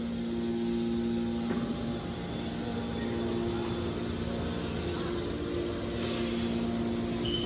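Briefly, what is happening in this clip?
Hydraulic power unit of a scrap metal baler running: electric motors and pumps giving a steady hum with a low whine in two tones that cut out and come back a few times.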